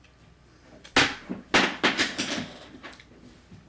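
Hands working a fingerboard deck with label paper and clear tape: a sharp handling noise about a second in, then a quick run of several more that fade out.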